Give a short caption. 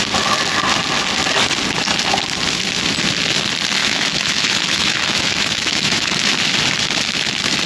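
Dry broomsedge grass burning in a field fire.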